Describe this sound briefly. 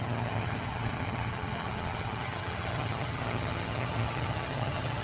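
Crawler bulldozer's diesel engine working steadily under load as it pushes soil.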